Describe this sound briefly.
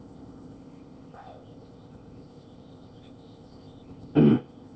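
Steady rural background with a constant high-pitched insect buzz and a few faint distant clicks.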